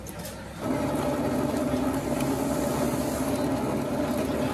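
A motor vehicle's engine running, stepping up about a second in to a louder, steady hum that holds on.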